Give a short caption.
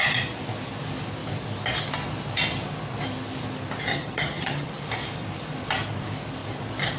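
A metal spoon stirring and scraping through potato and pointed-gourd sabzi in a stainless steel kadai, mixing in the dry spices. The spoon clinks against the pan at irregular moments, over a steady low hum.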